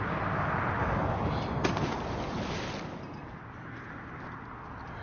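A car passing on the adjacent road, its tyre and engine noise swelling and then fading over about three seconds, leaving a faint steady traffic hum. A single sharp click about one and a half seconds in.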